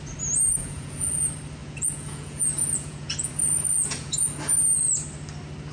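Baby long-tailed macaque crying: four very high, thin, drawn-out cries of about a second each in quick succession, the distress cries of an infant pushed away from its mother.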